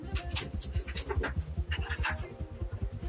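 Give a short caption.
Hard plastic parts of a power-tool battery pack being handled and fitted together: a series of short scrapes, rubs and clicks.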